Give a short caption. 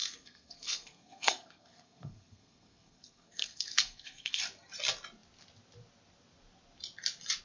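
Upper Deck Goodwin Champions card packs being torn open and handled.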